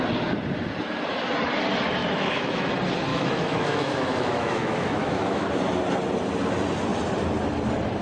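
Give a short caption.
Jet airliner passing low overhead on landing approach.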